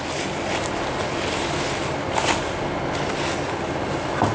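Plastic bubble wrap rustling and crinkling as it is pulled open and handled, with one sharp knock near the end.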